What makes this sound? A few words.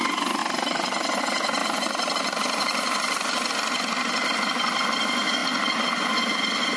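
helicopter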